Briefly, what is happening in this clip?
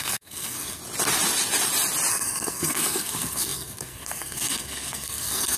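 Dry twigs and leaf litter crunching and crackling irregularly, with several sharp snaps.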